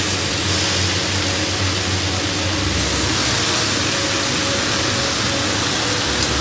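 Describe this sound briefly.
Sauce sizzling steadily in a hot frying pan full of fried pork pieces and vegetables, with a low steady hum underneath.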